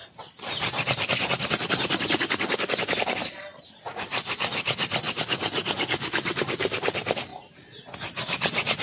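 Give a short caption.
Wooden hand-drill spindle spun back and forth between the palms, grinding into a wooden board with no notch: a steady dry rubbing of wood on wood for friction fire.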